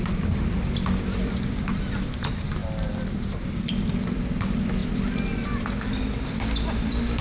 PeiYing Park, Taipei City - in the Park
sitting in the Park, Children's game sound, Playing basketball voice, Traffic Sound, Binaural recordings, Zoom H4n+ Soundman OKM II